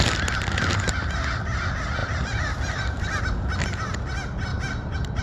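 A flock of crows cawing over and over in the distance, many overlapping calls. A brief rustle of handling comes at the start.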